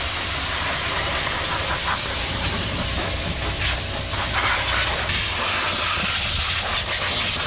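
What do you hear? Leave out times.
Compressed-air blow gun hissing steadily as it blasts leaves and dirt out of an engine bay.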